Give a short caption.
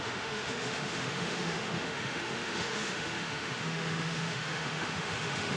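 Model train running on a layout track: a model GP38 diesel locomotive and a string of boxcars rolling over the rails, with a steady hum underneath.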